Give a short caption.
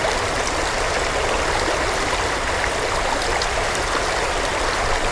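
Creek water flowing over a shallow, rocky bed with a few faint clicks.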